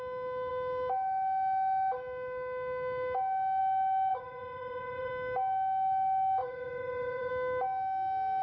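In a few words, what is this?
level crossing alarm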